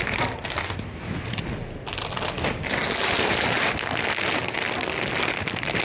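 Clear plastic garment packaging crinkling and rustling as a packed suit is pulled out and handled, thickest in the second half.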